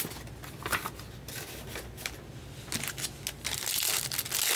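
Foil trading-card pack wrapper crinkling and tearing as it is handled and opened: a few faint crackles at first, then louder crinkling in the last second or so.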